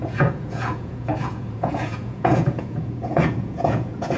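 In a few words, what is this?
stirring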